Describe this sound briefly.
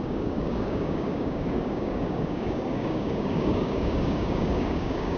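Ocean surf breaking and washing up the shore: a steady rush of waves.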